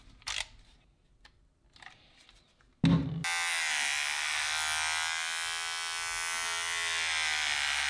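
Electric hair clipper: a few light plastic clicks as it is handled with its comb guard, then about three seconds in it switches on and buzzes steadily while cutting hair at the back of the neck. The pitch dips slightly in the middle of the run.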